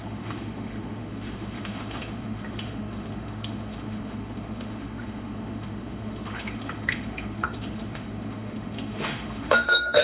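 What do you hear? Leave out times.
Ripe plantain slices (maduros) frying in oil in a skillet, a steady sizzle.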